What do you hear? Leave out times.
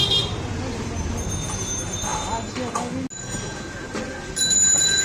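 Busy street-market ambience: a steady murmur of voices and passing traffic.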